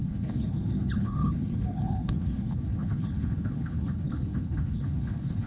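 An infant macaque giving a few short, pitched cooing cries that bend up and down, over a steady low rumble; a sharp click about two seconds in and a quick run of faint ticks in the middle.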